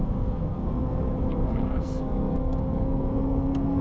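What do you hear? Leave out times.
Corvette C7 Z06's supercharged V8 under load.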